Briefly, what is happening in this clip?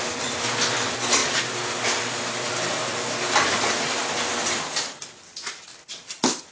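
Garage door opener running as the sectional garage door rolls up: a steady motor hum with clatter from the door.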